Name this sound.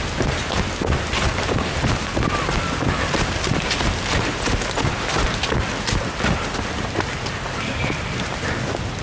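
footsteps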